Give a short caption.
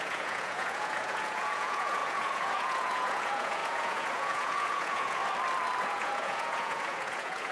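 Audience applauding steadily after an orchestral performance.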